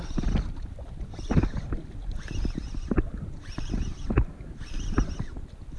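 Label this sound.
fishing reel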